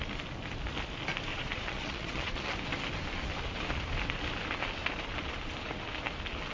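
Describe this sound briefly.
Bicycle riding noise.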